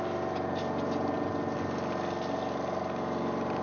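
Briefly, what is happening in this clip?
A boat's engine running at a steady drone, even in level and pitch throughout.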